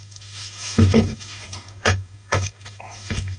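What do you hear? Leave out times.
Plastic housing of a cordless mini angle grinder being pried open with a screwdriver and handled: irregular clicks, clacks and knocks of plastic.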